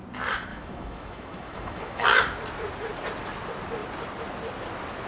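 Two short bird calls, about two seconds apart, the second louder, over a faint steady background.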